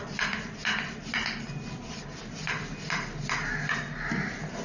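Wooden rolling pin rolling out paratha dough on a stone counter: soft rubbing strokes with a series of light clicks about twice a second, pausing briefly about one and a half seconds in before resuming.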